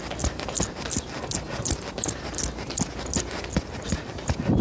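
Running footfalls of trainers on stone paving slabs during high-knee jogging, a steady rhythm of sharp steps about three a second.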